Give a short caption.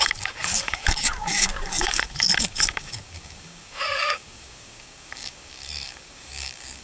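Rapid clattering and knocking picked up underwater as a hooked northern pike thrashes and shakes the swimbait and the camera rig on the line.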